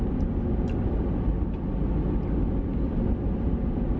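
Steady low rumble of a car driving, heard from inside the cabin: road and engine noise.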